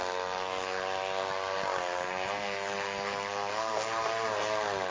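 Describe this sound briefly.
25cc engine of an R/C model lobster boat running under way, its pitch repeatedly dropping and climbing again as the throttle is eased off and opened up.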